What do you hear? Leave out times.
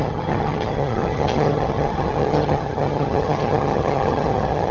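Inside the motor car of a JR East 209 series (2100 subseries) electric train accelerating away from a station stop. The inverter and traction motors whine in several pitches that glide steadily upward, while the rumble of wheels on rails grows louder as the train gathers speed.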